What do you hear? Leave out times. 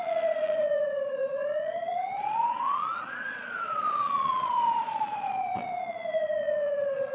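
Fire engine siren wailing in a slow rise and fall.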